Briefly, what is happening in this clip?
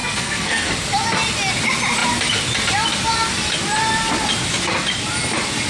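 Electric bumper cars running on a ride floor: a steady hiss and whir with scattered sharp clicks and knocks, and children's voices faintly in the background.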